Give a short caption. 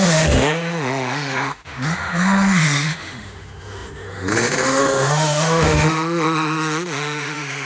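Dirt bike engines revving up and dropping off again and again, the pitch rising and falling with the throttle, in several short clips that cut abruptly from one to the next.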